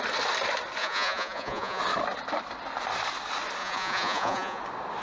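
Plastic trash bags and rubbish being handled and shifted in a dumpster: irregular rustling and crunching with sharp crackles, heaviest about half a second in.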